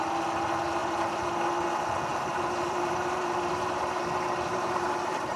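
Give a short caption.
Sur-Ron electric dirt bike's motor and chain drive whining steadily at cruising speed.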